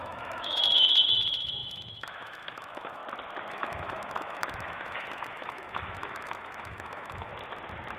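Basketball scoreboard buzzer sounding once, a loud steady high tone lasting about a second and a half, as the game clock runs out to end the period. After it, scattered taps and squeaks on the court and a murmur of voices in the hall.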